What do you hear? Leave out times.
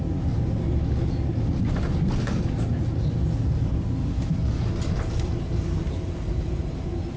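Stadler Citylink tram-train running, first heard inside the car as steady low ride rumble.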